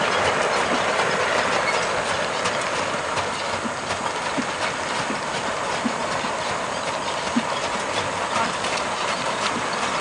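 A horse's hooves clip-clopping steadily on a gravel arena as it pulls a four-wheeled carriage, over a constant gritty rustle.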